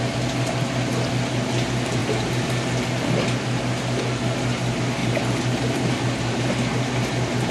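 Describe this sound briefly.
Stock-tank filter pump humming steadily, with water trickling and splashing into the tank.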